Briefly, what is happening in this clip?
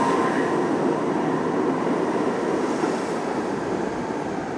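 R32 subway train rumbling into an underground station and along the platform.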